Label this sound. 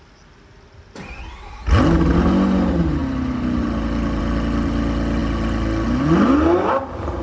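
car engine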